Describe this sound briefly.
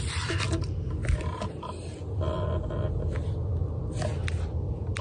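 A hard plastic card case being handled and turned close to the phone's microphone: scattered scrapes and rubbing.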